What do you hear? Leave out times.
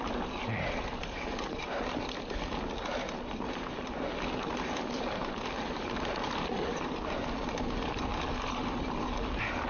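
A mountain bike riding over a dirt trail: tyres crunching and rolling on dirt and gravel, the bike clicking and rattling over bumps, under a steady rush of wind on the microphone.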